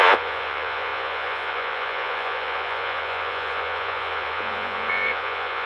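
CB radio receiver hissing with static on an open channel after a strong transmission carrying a steady tone cuts off under half a second in. Two short beeps come through, about four and a half seconds in and again near the end, over a steady low hum.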